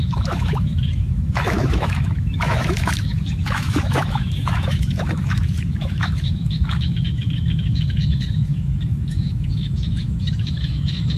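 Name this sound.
wading footsteps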